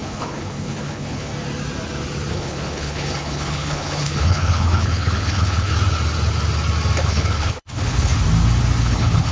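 Holden Commodore VP car engine running with a steady low hum, growing louder about four and a half seconds in. The sound drops out sharply for an instant near eight seconds.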